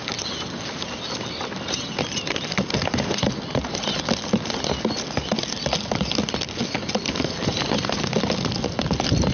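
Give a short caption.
Feral rock pigeons feeding from a plastic bottle of seed.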